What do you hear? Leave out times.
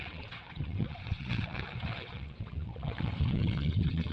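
Shallow muddy water sloshing and splashing as a person wades through it, dragging a cast net, in irregular surges with a few sharper splashes. Wind buffets the microphone throughout.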